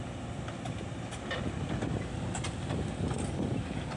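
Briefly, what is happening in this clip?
Crawler excavator's diesel engine running steadily while it carries a steel sand-sieve frame, with scattered light metallic clicks and clanks over the hum.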